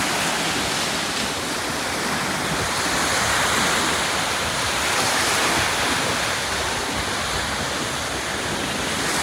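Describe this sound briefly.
Ocean surf breaking and washing up a sandy beach.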